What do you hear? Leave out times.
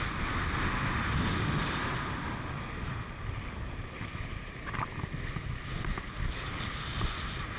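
Kiteboard running over choppy water with wind buffeting the camera's microphone: a steady rush of wind and water, broken by several sharp knocks.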